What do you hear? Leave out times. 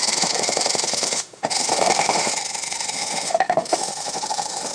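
Sandpaper rubbed by hand over a rusty steel loudspeaker frame and magnet to clean off rust.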